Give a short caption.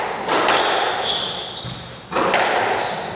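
Squash rally.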